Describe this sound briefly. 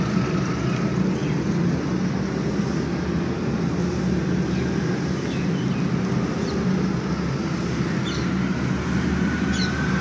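Steady low outdoor background rumble with no single clear source.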